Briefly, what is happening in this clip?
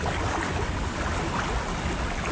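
Steady outdoor ambience of wind rumbling on the microphone, with a few faint short sounds now and then.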